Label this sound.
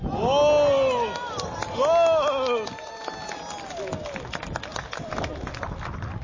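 sonic boom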